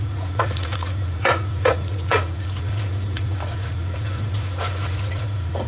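Kitchen containers and a measuring cup being set down on a countertop: a few light taps, then three sharp knocks close together about a second in, and another light knock near the end, over a steady low hum.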